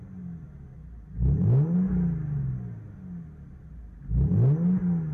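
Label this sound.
car exhaust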